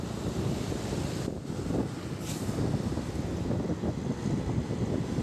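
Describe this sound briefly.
Steady wind and road noise from riding a motorcycle, with wind on the microphone and passing traffic.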